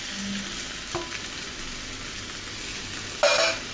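Pickled mustard greens, egg and glass noodles sizzling in a hot wok, with one loud clank about three and a half seconds in.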